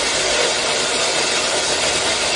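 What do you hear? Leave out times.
4x6 horizontal metal-cutting bandsaw running steadily, its blade sawing through a bundle of 11 gauge square steel tubing.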